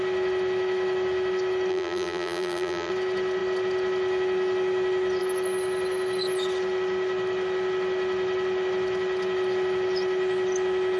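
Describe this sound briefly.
Metal lathe running steadily with a strong constant hum as it spins an aluminium bar.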